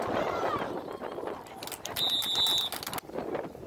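Spectators shouting, then a referee's whistle blown once for about a second, shrill and fluttering, a little past halfway through, as the play is whistled dead.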